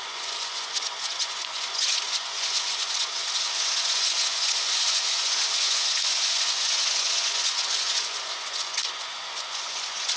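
Upright vacuum cleaner picking up dry debris from carpet: a muffled, steady hiss of suction with faint motor tones, peppered with crackles and sharp clicks of bits being sucked up, the loudest click about six seconds in.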